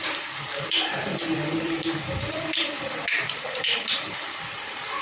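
Batter-coated stuffed green chilli deep-frying in hot oil in a kadai: a steady sizzle broken by irregular sharp pops and crackles.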